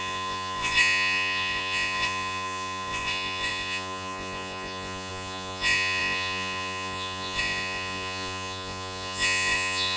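Clear metallic chime tones, several notes sounding together, struck about six times at irregular intervals, each ringing out and fading over about a second. A faint steady high tone runs underneath.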